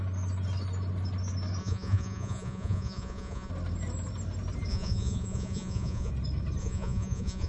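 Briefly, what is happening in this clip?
Heavy diesel earthmoving machinery, a bulldozer with dump trucks working alongside, running steadily, the engine note swelling and shifting as it works.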